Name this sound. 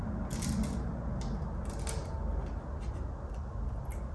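vinyl peeling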